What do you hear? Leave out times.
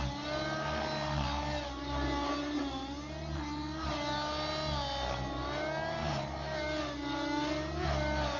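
Miniature Aircraft Fury 55 RC helicopter in flight, its OS 50 nitro glow engine and rotor running hard, the engine note rising and falling as the helicopter is thrown through aerobatic manoeuvres.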